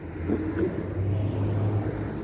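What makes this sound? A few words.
vehicle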